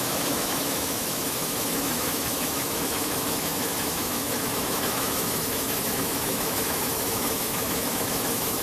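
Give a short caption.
Automatic glass bottle washing machine running: rotating brushes scrub the bottles inside and out under water spray, a steady, even wash noise with a faint hum of the drive under it.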